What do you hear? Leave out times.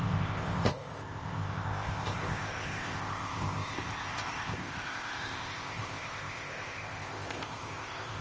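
The six-cylinder diesel engine of a 2013 John Deere 8360R tractor running steadily at idle, with a steady low hum.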